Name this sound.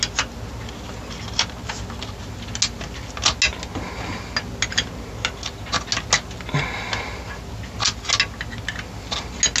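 wrench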